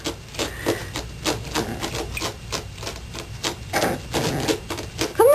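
Boston Terrier puppy scratching and clawing at the carpeted edge of the top stair, a quick run of soft scratches. Near the end it gives one drawn-out high whine that rises and then falls.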